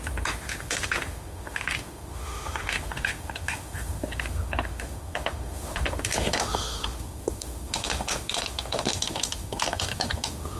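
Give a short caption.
A dog chewing and mouthing an empty plastic water bottle: irregular crackles and crunches of the thin plastic, coming in clusters with short pauses.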